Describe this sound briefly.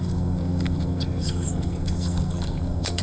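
Electric trolling motor running with a steady low hum, and a few sharp clicks and taps from handling the rod and reel.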